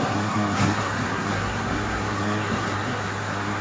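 Steady low background hum over even noise, with a faint low rumble swelling briefly about halfway through.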